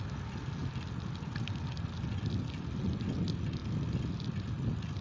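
Wind buffeting the microphone and road rumble from a bicycle rolling along a paved road, a steady low rush with a few faint ticks.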